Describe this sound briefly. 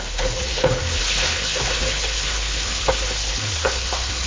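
Diced mushrooms, capsicum and peas sizzling steadily in a nonstick electric frypan.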